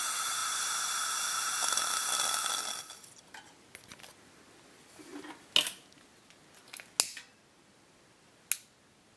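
A steady hiss lasting about three seconds, then a few short, sharp metallic clicks from the parts of a Coleman Gold Bond 200A lantern being handled.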